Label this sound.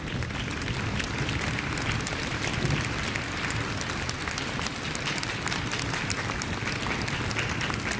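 applause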